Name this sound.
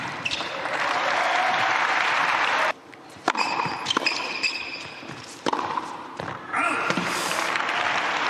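tennis ball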